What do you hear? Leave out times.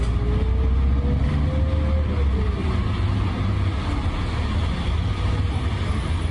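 Isuzu Erga city bus (2KG-LV290N3) standing with its four-cylinder diesel engine idling: a steady low rumble.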